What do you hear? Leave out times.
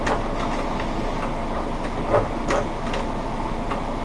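Industrial sewing machine stitching thick leather slowly, a stitch at a time: about six sparse, irregular clicks of the needle and feed over a steady hum.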